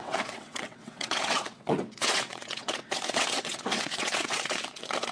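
Silver foil blind-bag wrapper crinkling and tearing as hands open it, with cardboard box handling at first; a run of short crackling rustles.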